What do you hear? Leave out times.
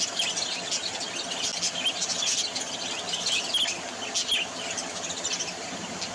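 A flock of budgerigars chattering and chirping constantly and loudly, many birds calling over one another in a dense mix of short squeaky calls.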